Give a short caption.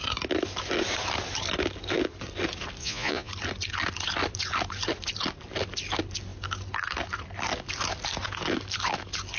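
Hard clear ice cubes being bitten and crunched, a dense run of sharp, rapid crunches that goes on throughout.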